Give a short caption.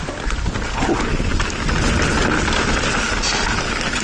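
Canyon Spectral 29 full-suspension mountain bike riding fast down a dirt singletrack: continuous tyre roar over dirt and leaves, with constant small clicks and knocks of the chain and frame rattling over roots and rocks, under heavy wind noise on the chest-mounted microphone.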